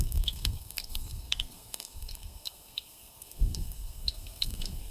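Coconut-coated fish frying in a pan, sizzling with scattered small pops and crackles. A low rumble comes and goes over it.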